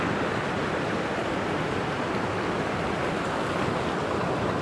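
Fast, shallow water of a rocky mountain river rushing over stones close by, a steady, even rush.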